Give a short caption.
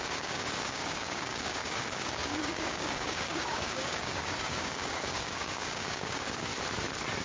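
Heavy rain falling steadily onto standing floodwater and a wet road, a dense, even hiss.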